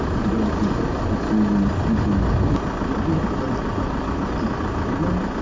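A steady engine-like outdoor rumble with faint distant voices drifting through it, and one sharp click at the very end.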